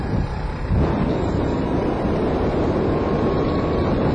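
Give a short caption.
Kart engine heard onboard under heavy wind noise on the microphone.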